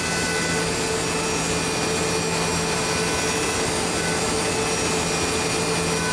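Nakamura-Tome NTMX CNC turn-mill lathe cutting a metal workpiece: a steady machining noise with a constant low hum and a few steady whining tones.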